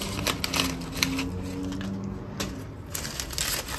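Paper predatory-mite sachets being unhooked and handled among a houseplant's stems and leaves: light crinkling and rustling with scattered small clicks and taps.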